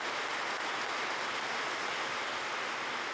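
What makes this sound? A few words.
applause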